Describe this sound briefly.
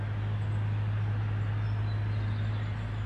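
Small birds chirping.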